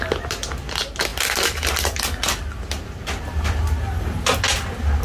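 Small clear plastic packet of weighted fishing hooks crinkling as it is handled and opened by hand: irregular rustles and light clicks.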